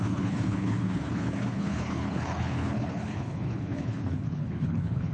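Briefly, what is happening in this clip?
A pack of bomber-class dirt-track race cars running together, the engines of several cars blending into one continuous drone.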